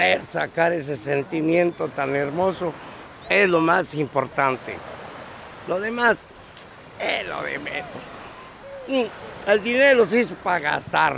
C., Boulevard Turístico Bording, Progreso, Yuc., Mexique - Progresso - Armando
Progresso - Mexique
Sur la plage, quelques minutes avec Armando
Yucatán, México, 23 October 2021